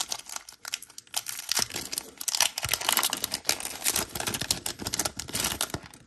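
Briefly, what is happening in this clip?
Foil wrapper of a Pokémon booster pack being torn open and crinkled by hand.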